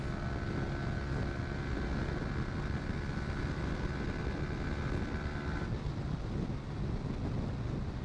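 Motorcycle engine running at road speed, with heavy wind noise on the microphone; the engine note changes about five and a half seconds in as a higher steady tone drops out.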